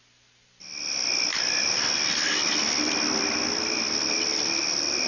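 Crickets chirring in a night-time chorus, a steady high trill that fades in out of dead silence about half a second in. A single faint click sounds about one and a half seconds in.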